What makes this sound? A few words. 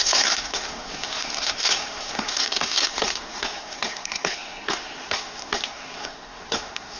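shears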